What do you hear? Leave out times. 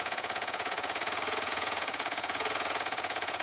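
Single-needle home embroidery machine stitching fast, a dense continuous needle chatter, sped up in playback, as it sews on a cork backing.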